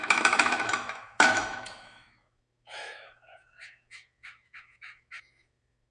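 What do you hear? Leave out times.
Washing at a sink.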